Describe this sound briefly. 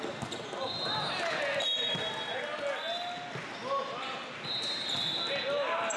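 Indoor volleyball game noise: many voices calling and chattering, with scattered sharp thuds of the ball being struck and repeated short, high squeaks of sneakers on the court.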